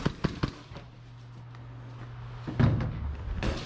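Knocks and bumps against office furniture: a quick run of about four sharp clicks at the start, a heavy thump about three seconds in, then a brief scraping rustle.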